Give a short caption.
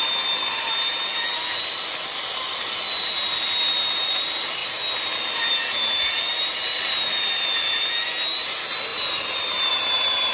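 Handheld electric power tool's motor running with a high whine that wavers slightly in pitch over a rushing hiss.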